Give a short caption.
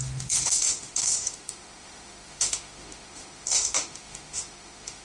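Fingernails picking and chipping at the shell of a raw hen's egg to open it: scattered small clicks and taps, singly or a few together, with quiet gaps between.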